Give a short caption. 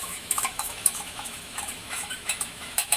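Metal spoon scraping and tapping against a steel bowl, scooping thick masala paste out into a pressure cooker, with many sharp, irregular clicks of metal on metal. The gravy in the cooker sizzles faintly underneath.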